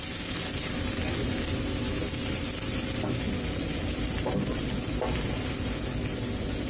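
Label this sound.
stir-fry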